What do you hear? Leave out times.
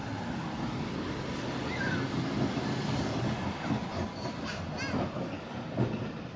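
Leeds tram 399, a vintage double-deck electric tram, rumbling past on steel wheels over rails set in cobbles, growing louder as it draws alongside.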